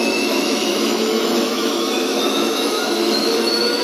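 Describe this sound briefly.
Turbine-engine sound from a scale RC 'Little Bird' helicopter's sound system: a steady jet whine whose pitch climbs slowly, as in a turbine spooling up.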